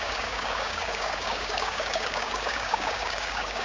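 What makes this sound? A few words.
aquarium water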